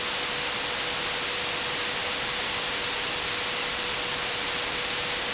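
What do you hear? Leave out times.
A steady, very high-pitched pure sine-wave test tone at 11881 Hz, held unbroken at one pitch and level.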